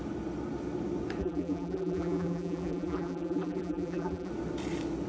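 Steady hum and rush of a Coleman propane camp stove burner on high under a pot of boiling rice, the flame running hotter than a simmer. A brief hiss comes about five seconds in.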